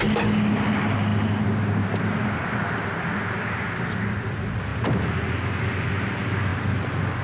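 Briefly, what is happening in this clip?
Street and parking-lot traffic ambience with a steady low hum of vehicles.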